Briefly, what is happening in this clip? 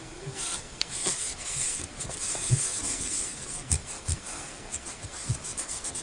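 Fingertips rubbing chalk pastel into paper: a faint, continuous scratchy swishing, with a few soft, dull knocks scattered through it.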